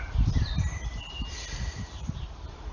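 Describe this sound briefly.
Small birds chirping in the background.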